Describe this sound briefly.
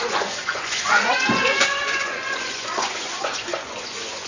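Tap water running and splashing onto leafy greens being rinsed in a plastic basin, with the clatter of handling leaves and bowls.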